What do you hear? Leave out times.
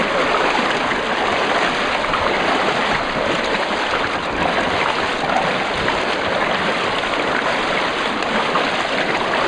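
Steady rush of river water around and against a wooden river boat's hull, dense with small splashes.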